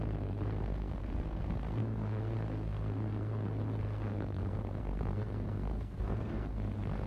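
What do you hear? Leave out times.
Multirotor drone's electric motors and propellers running steadily, heard from its on-board camera: a constant loud hum with a noisy whirr over it.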